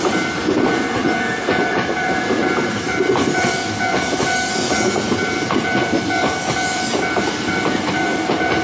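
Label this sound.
train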